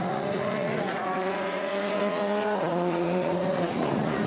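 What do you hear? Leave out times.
Rally car engine at full throttle, climbing in pitch through gear after gear with a drop at each upshift, and occasional sharp cracks.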